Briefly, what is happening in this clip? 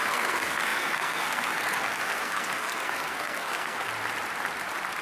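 Concert hall audience applauding, the clapping steadily growing fainter.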